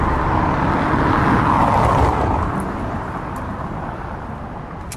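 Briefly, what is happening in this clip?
City street traffic.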